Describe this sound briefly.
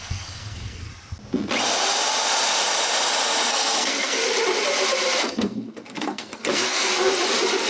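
Corded electric drill driving a 4-inch carbide-tipped hole saw through a boat seat base panel.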